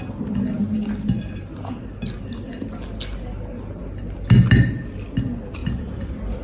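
A person eating by hand from a ceramic plate: soft chewing and fingers scraping food together on the plate, with a sharp clink on the dishware about four and a half seconds in, struck twice in quick succession.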